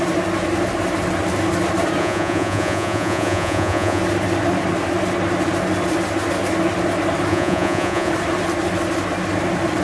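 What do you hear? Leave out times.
A steady low mechanical hum with an even drone, unchanging throughout.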